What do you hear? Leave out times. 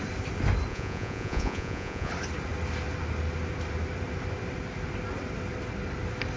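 Cabin noise inside a city bus moving slowly in traffic: a steady engine and air-conditioning rumble with two held hum tones. A few short clicks and knocks sound.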